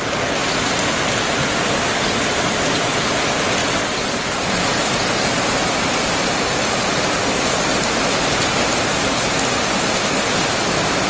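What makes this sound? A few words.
river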